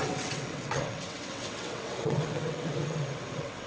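Two handling knocks: a sharp knock about a second in and a duller thump a little after two seconds, over a faint steady low hum.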